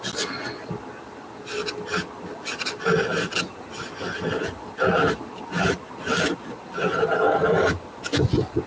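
Pastel pencil scratching across gesso-coated watercolor paper in faint, short, irregular strokes, with a few quick dabs and some longer strokes, the longest about a second, near the end.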